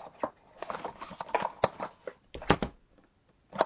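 Handling of a cardboard trading-card box as it is opened and emptied: irregular light clicks, taps and scrapes, with a sharper double tap about two-thirds of the way in.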